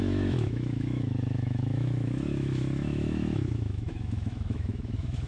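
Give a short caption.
Apollo RFZ pit bike with a swapped-in 150cc engine running under way on a dirt trail, its pitch rising and falling with the throttle.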